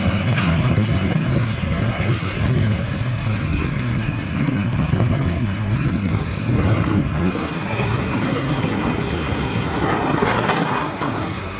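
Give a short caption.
A moving road vehicle's engine running steadily with wind rush, heard from on board, with a faint steady whine throughout.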